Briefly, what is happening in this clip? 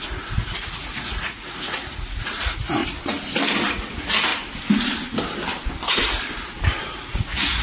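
A person walking with uneven footsteps on a tunnel floor while breathing hard and panting on a long uphill climb.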